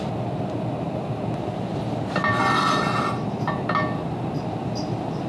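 Gas burner running steadily under a carbon steel skillet as its thin oil coating heats toward smoking. About two seconds in there is a brief rubbing sound with a faint ring, and a small tick about a second later.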